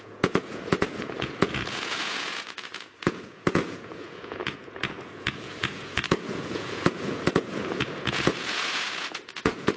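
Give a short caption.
Geisha Crash Box compound firework battery firing shot after shot: sharp bangs in quick runs.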